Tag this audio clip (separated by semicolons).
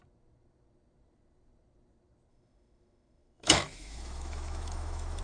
ffwd; machine; reel; rewind; start; stop; tape